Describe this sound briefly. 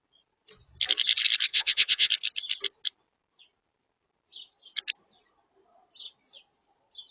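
Goldfinches twittering close by in short bursts of rapid notes.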